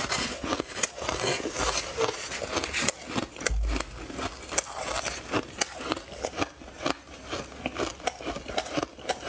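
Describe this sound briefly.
Snowy ice crunching as it is bitten and chewed, mixed with a plastic spoon scraping and scooping through the ice; a dense, rapid crackle of small crunches throughout.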